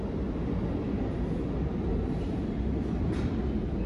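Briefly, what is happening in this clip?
New York City subway train on the Lexington Avenue 4/5/6 line running past on the neighbouring tracks.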